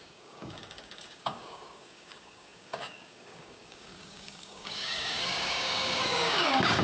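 Power drill-driver driving a self-tapping screw into a wooden fence. The motor whines for about two seconds, its pitch sagging as the screw bites and tightens, then stops with a sharp knock. A few light knocks come before it.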